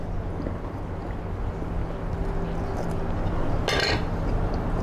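Close-miked chewing of syrupy baklava, with soft wet mouth sounds and one short, louder mouth sound about three and a half seconds in, over a steady low hum.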